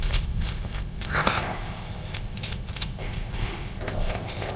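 Metal spoon stirring a stiff paste of ground peas and gram flour in a stainless steel bowl: faint, irregular scrapes and clinks of the spoon against the steel, several a second.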